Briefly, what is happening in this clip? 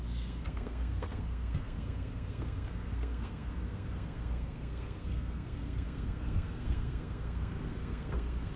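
Steady low rumble of wind buffeting the microphone, with a few faint clicks.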